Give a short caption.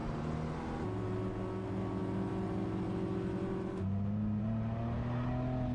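Off-road vehicle engines running at fairly steady revs while driving over sand dunes.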